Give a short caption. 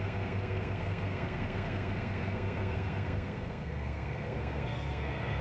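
Wakato Maru harbour ferry's engine running with a steady low drone, heard from the open bow.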